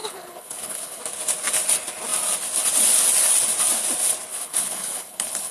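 Close rustling and scuffing with scattered small clicks, as goat kids nuzzle and mouth at the phone and shift in the straw. It grows loudest about two to four seconds in.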